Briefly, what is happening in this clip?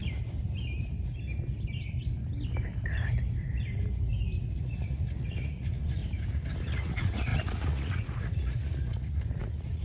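Outdoor ambience: birds chirping in short, repeated calls over a steady low rumble, with a few faint clicks.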